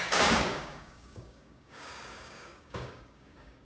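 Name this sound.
weightlifter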